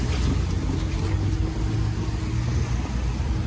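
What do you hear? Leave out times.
Road vehicle engine running as it drives past, a low rumble that slowly fades.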